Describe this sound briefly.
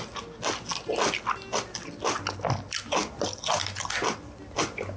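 Close-miked eating of Korean vegetable side dishes: chewing and crunching in quick irregular bites, with small clicks of a spoon and metal chopsticks.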